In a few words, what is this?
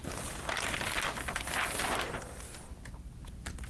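paper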